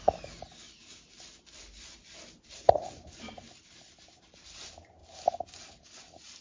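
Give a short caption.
Small paintbrush scrubbing and dabbing paint onto a textured wall: a steady run of short, scratchy strokes.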